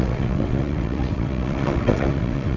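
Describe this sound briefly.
Sotetsu 8000 series electric train's Hitachi GTO-VVVF inverter and traction motors whining in several slowly rising tones as the train accelerates.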